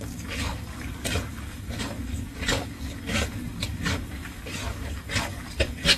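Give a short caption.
Bread dough being kneaded by hand in a plastic bowl: faint, irregular wet squelches and slaps.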